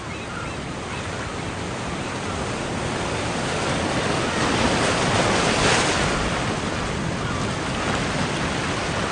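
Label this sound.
ocean waves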